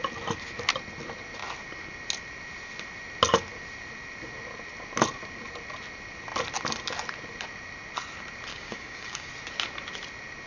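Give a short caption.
Hard plastic Lego Bionicle parts clicking and knocking as they are handled and pushed onto ball joints, in scattered, irregular clicks. A steady high-pitched hum runs underneath.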